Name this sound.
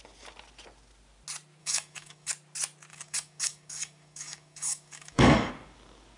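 knife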